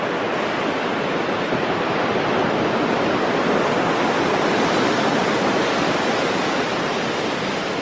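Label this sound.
ocean waves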